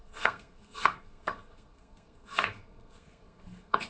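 Kitchen knife slicing through a peeled raw potato onto a wooden cutting board: five cuts at uneven intervals, each ending in a tap of the blade on the board.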